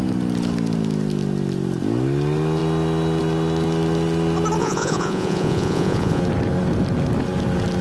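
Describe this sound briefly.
Vehicle engine heard from on board while driving, running steadily.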